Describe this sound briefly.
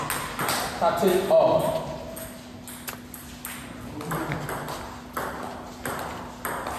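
Table tennis ball being hit back and forth, a run of sharp clicks off bats and table in quick rallies.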